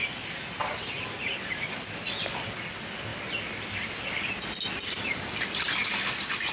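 Milk poured from a steel pot through a strainer into a steel bowl, a soft trickling splash that grows louder over the last few seconds. Birds chirp briefly a few times.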